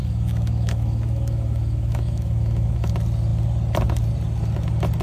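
Small clicks of a ring of rubber hose being joined around a painted PVC pipe by hand, with one sharper click about three and a half seconds in, over a steady low hum.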